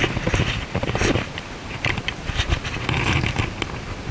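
Scratchy rustling with many small clicks: fly line being stripped in by hand while a small largemouth bass is brought to hand, with handling noise close to the microphone.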